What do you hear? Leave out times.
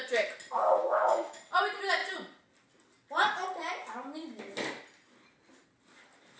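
Metal spoons clinking and scraping in bowls of dry cereal being eaten fast, with muffled voices, hums and laughter through full mouths.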